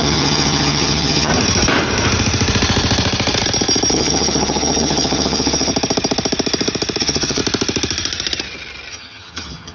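Bosch Brute electric breaker hammer pounding concrete with rapid, steady blows, with one sharp crack about one and a half seconds in; the hammering stops about eight seconds in.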